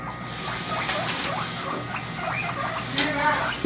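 Guinea pigs wheeking: a run of short, rising squeaks, with a longer, louder call a little after three seconds in. This is the squealing call guinea pigs make when they expect food.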